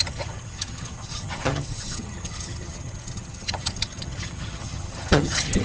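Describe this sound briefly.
Scattered clicks and small metal taps of a ratchet spanner working on the crankshaft pulley bolt, as the engine is turned by hand to walk the stretch-fit auxiliary belt off the pulley, over a low steady hum.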